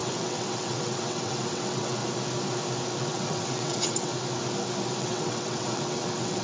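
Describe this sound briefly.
Steady hum and hiss with one low tone running through it, broken by a few brief clicks.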